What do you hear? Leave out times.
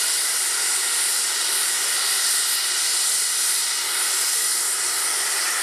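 The safety valves of Flying Scotsman, an LNER A3 Pacific steam locomotive, blowing off while it stands: a loud, steady hiss of escaping steam. This is the sign that the boiler is at full working pressure.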